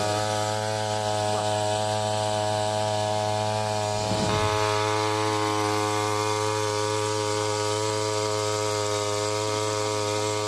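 Small backpack paddy-cutter engine running steadily at high speed on one even note, driving a water-pump head that lifts pond water and sprays it through a hose. There is a brief unsteadiness about four seconds in.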